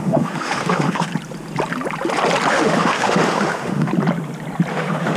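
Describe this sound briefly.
Shallow river water splashing and sloshing as a carp is held in it by hand and let go.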